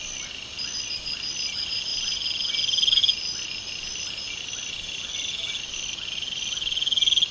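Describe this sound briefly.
Insects chirping: a steady, rapid, pulsed chirping.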